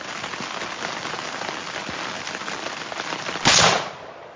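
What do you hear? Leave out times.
Steady hiss of rain falling on the forest.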